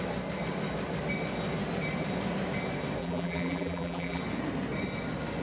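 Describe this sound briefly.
A pair of Caltrain diesel locomotives running light past a station, their engines rumbling low.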